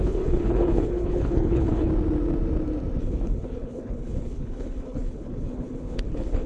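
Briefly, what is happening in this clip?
Wind noise and road rumble on a camera riding a moving vehicle.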